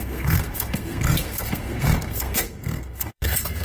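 Antique single-cylinder stationary gas engine with twin flywheels running: low exhaust thumps about every half to three-quarters of a second under a quick clatter of valve gear and igniter clicks. The sound breaks off for a moment about three seconds in.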